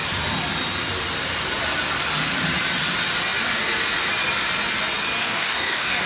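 Fronius-powered welding arc on a CNC long-seam welder, running steadily along a seam in stainless steel plate with an even hissing crackle.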